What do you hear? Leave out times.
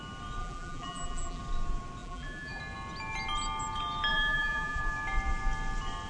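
Wind chimes ringing as the breeze sways them: many clear metal tones struck at irregular moments, overlapping and ringing on.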